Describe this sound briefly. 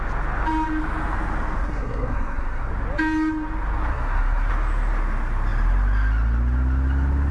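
Street traffic on a wet road.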